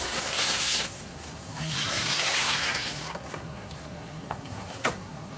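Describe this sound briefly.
Dry pre-mixed mortar pouring out of a paper bag into a wheelbarrow, a rushing hiss that comes and goes in two spells.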